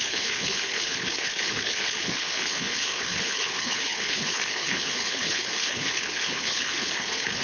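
A crowd of festival dancers moving together, their steps thudding in a steady rhythm of about two a second under a constant high-pitched hiss.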